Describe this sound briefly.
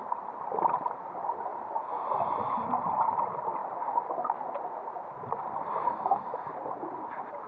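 Scuba diver's exhaled bubbles from the regulator, heard underwater.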